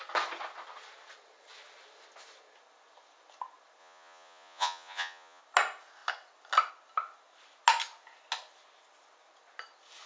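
A brief scrape near the start, then the lid of a glass storage jar is worked open, giving a run of sharp glassy clinks and clicks. Near the end comes a soft rustle of dried bonito flakes being picked up with wooden chopsticks.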